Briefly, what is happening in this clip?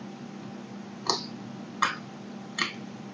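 Craft-knife blade slicing through packed kinetic sand, a crisp crunch with each cut: about eight cuts at uneven intervals, over a faint steady hum.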